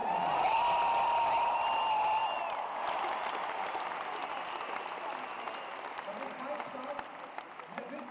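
Live audience cheering and applauding: a loud held cheer over the first two and a half seconds, then clapping that slowly dies down.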